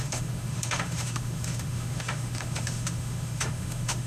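Small irregular clicks and rattles of plastic connectors and wires being handled inside a desktop computer case as a power supply cable is fitted to the motherboard, over a steady low hum.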